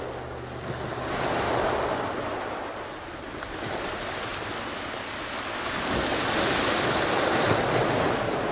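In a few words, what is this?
ocean waves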